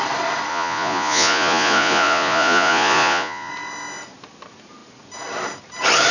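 Tamiya Bruiser RC truck's electric motor and gear train whining as it crawls. The whine stops about halfway through, then comes back much louder, rising and falling in pitch, near the end.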